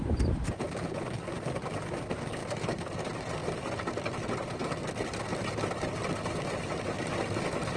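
Steady rain: an even hiss dotted with many small drop ticks, after a low rumble cuts off about half a second in.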